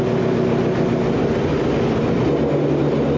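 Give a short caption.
2020 Shelby GT500's supercharged 5.2-litre V8 running through a Lethal Performance track exhaust while strapped on a chassis dyno.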